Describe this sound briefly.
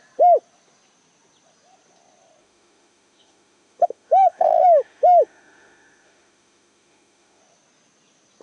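Spotted dove cooing.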